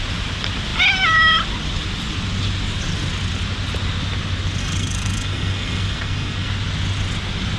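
A stray cat meows once about half a second in, a short call that falls slightly in pitch.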